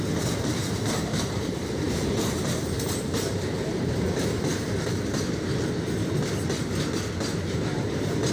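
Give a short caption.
Covered goods wagons of a freight train rolling past close by: a steady, loud rumble with frequent wheel clicks over the rail joints and an occasional faint wheel squeal.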